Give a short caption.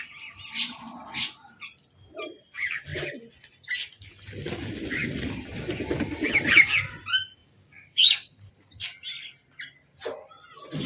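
Parrot chirps and squawks, short sharp calls scattered throughout.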